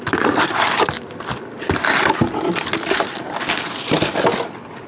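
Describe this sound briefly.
Plastic shrink wrap and foil trading-card pack wrappers crinkling, rustling and tearing in irregular bursts.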